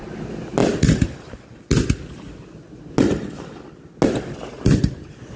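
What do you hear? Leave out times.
Aerial fireworks bursting overhead.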